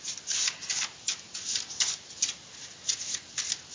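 A deck of tarot cards being shuffled by hand: a quick run of soft card flicks, about five a second.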